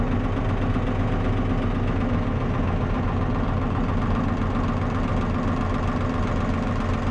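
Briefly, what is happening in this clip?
Tractor diesel engine running steadily, heard from inside the cab, while the hydraulic tipping trailer behind it is raised to unload manure. A single brief click is heard late on.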